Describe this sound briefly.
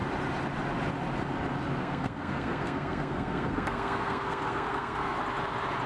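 Dodge Viper ACR's V10 engine running steadily at highway cruising speed, mixed with tyre and wind noise from the traffic.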